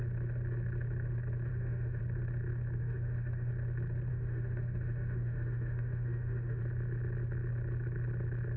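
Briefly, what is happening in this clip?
Metal lathe running at a steady speed, its motor and drive giving a strong, even hum, while the aluminium part turning in the chuck is polished with a hand-held abrasive.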